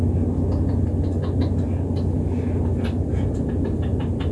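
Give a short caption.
Kitten playing on a floor mat, its paws and claws pattering and scratching in many small light clicks as it swats at a hand, over a steady low hum.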